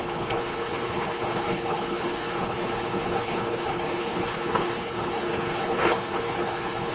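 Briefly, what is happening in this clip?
Steady background hum in two close pitches over a low hiss.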